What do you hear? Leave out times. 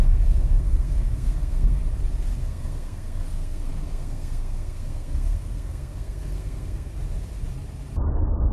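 Steady low rumble of a car driving, engine and tyre noise picked up by a dash camera inside the car.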